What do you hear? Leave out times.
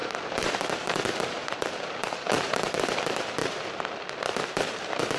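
Professional aerial fireworks display.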